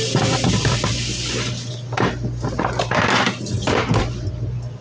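Hard plastic clicking and knocking as a leg is pushed and worked into the body of a large plastic raptor toy, the Super Colossal Blue. The knocks come unevenly, the loudest about two seconds in and again about four seconds in.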